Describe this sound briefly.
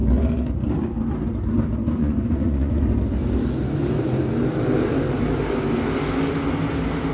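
A pack of dirt late model race cars running around a dirt oval, their V8 engines blending into a loud, steady drone.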